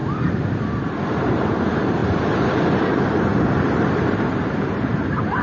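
Ocean surf breaking and washing up a sand beach, swelling to its loudest around the middle and easing off slightly toward the end.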